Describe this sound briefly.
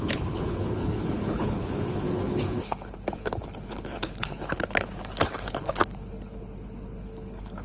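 Street traffic ambience and a steady shop hum.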